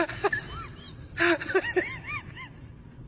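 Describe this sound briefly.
Black Labrador whimpering in short rising-and-falling whines while begging for food held out to it.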